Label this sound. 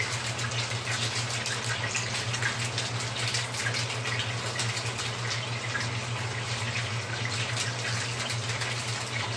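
frying sausage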